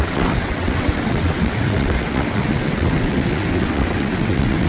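Wind blowing on the microphone as a choppy low rumble, over the steady wash of rough surf breaking on the beach.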